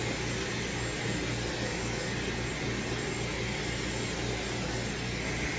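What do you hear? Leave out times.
Dyson Supersonic hair dryer running steadily, blowing air through the hair.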